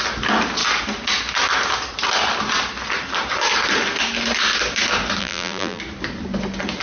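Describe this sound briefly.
Paper pattern sheets being folded and pressed flat by hand on a cutting mat: irregular crinkling and rustling of paper with small taps, as a dart is folded closed in the pattern.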